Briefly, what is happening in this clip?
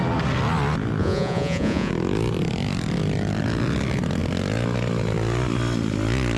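Several motocross dirt bike engines racing past one after another, revving up and down in pitch as the riders ride the dirt track.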